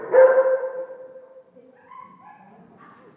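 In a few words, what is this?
dog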